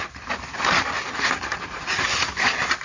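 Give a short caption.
Hexagonal white card box being handled and folded: irregular paper rustling and scraping as its flaps and tabs are bent and tucked in, with sharp clicks throughout.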